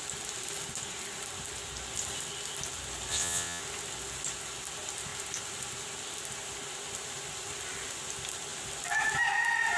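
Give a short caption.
Batter patties shallow-frying in oil in a non-stick pan: a steady sizzle with scattered crackles.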